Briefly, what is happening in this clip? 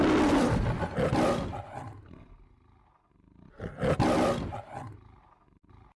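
Lion roaring: the MGM logo roar.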